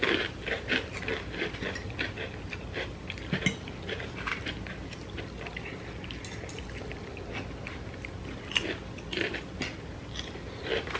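Close-up chewing and crunching of food, Ruffles potato chips among it, with scattered short clicks and scrapes of knives and forks on plates.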